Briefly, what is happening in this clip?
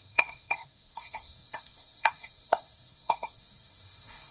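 Small stainless-steel mesh strainer being tapped and flicked to sift herb powder: a string of about twenty light, sharp clicks at irregular spacing, each with a faint metallic ring.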